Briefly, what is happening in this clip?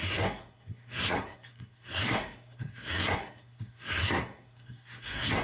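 Kitchen knife slicing vegetables on a cutting board.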